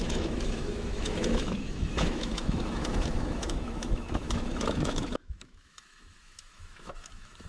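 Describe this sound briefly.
Mountain bike descending a trail: wind rushing over the microphone and tyres rumbling, with frequent knocks over bumps.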